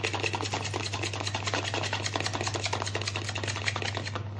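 Fork beating egg yolks in a plastic bowl: rapid, even clicks of the fork against the bowl, stopping near the end.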